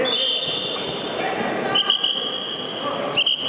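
Wrestling referee's whistle blown in three blasts, the last one held, over the chatter of a sports hall.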